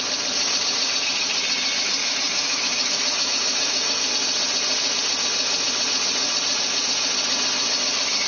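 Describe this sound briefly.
Bandsaw running steadily with a high whine, cutting a wooden strip into angled segments on a crosscut sled.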